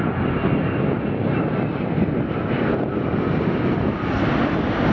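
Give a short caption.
Boeing 787-8 Dreamliner on final approach, its twin turbofan jet engines running as it passes low overhead.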